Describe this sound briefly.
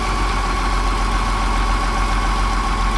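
Caterpillar D7F bulldozer's six-cylinder diesel engine idling steadily.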